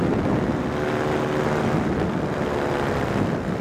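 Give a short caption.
Powered parachute's engine and pusher propeller running steadily, its pitch wavering up and down a little, while the craft descends to the runway and touches down.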